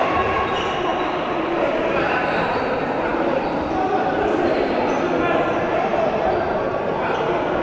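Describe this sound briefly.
Echoing sports-hall ambience during a stoppage in a handball match: players' and spectators' voices, with a handball bouncing on the court floor.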